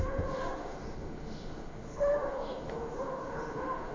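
Marker pen squeaking faintly on a whiteboard while handwriting, a thin held squeal broken into several short strokes, with light scratches between them.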